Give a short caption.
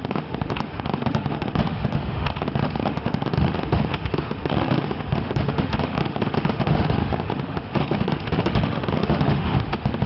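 Fireworks display going off without a break: a dense, continuous stream of bangs and crackling at a steady level.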